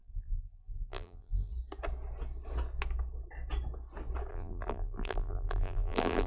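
Plastic screen bezel of a Dell XPS P28G laptop being peeled away from its adhesive tape: a dense run of crackling and sharp clicks with a tearing hiss, starting about a second in, over a low steady hum.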